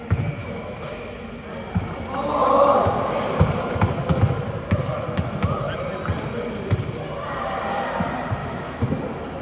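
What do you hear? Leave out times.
Volleyballs being struck with hands in passes and sets and bouncing on a hard sports-hall floor: many irregular, overlapping thuds and slaps throughout, with players' voices between them.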